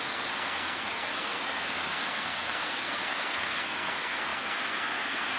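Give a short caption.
Rain-swollen creek in spate: a loud, steady rush of fast-flowing water.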